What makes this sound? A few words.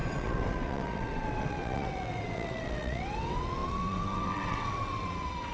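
siren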